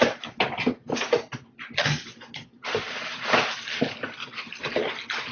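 Cardboard shipping box flaps being pulled open and bent back by hand: an irregular run of scraping, rustling and sharp crackles of cardboard.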